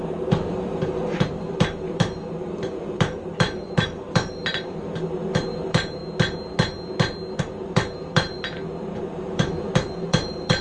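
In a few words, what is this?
hammer on anvil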